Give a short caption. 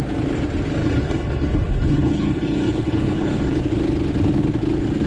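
Sailboat cockpit winch, most likely electric, hauling in a line under load.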